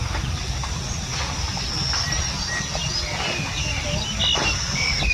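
Rural outdoor ambience: a steady high insect trill with short bird chirps, more of them in the second half, and a few faint taps.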